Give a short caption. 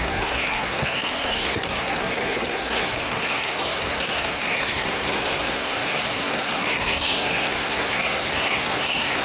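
Forest ambience: many short bird chirps throughout, over a steady high buzz.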